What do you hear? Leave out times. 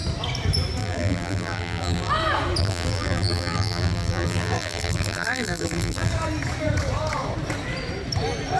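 Basketball game sound in a gym: a ball bouncing on the hardwood court amid sharp footfall impacts, with voices calling out from players and spectators, all echoing in the large hall.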